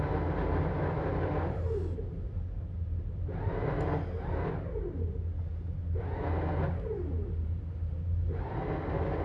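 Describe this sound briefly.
Boat's electric bow thruster run in four short bursts, each a whirring rush that winds down as it is released.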